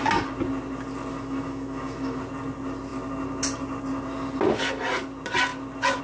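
A serving spoon scraping and knocking against a pot and a ceramic baking dish as ground-meat sauce is spooned over pasta, with the loudest knock about four and a half seconds in. A steady low hum runs underneath.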